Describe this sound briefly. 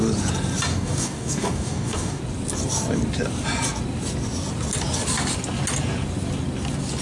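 Scattered light crackles and small taps of transparent plastic heat-shrink covering film being handled and ironed onto a model airplane wing with a covering iron, over a low steady hum.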